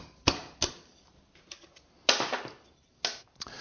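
A hand-held bench chisel paring into a wooden block, making a series of sharp, irregular cracks as chips split away, about eight in four seconds.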